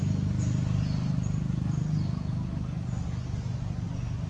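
Small birds chirping, short high falling notes repeated every half second or so, over a steady low drone that eases slightly about halfway through.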